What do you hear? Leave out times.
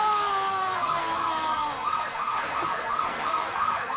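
Emergency-vehicle siren. It opens with long, slowly falling tones.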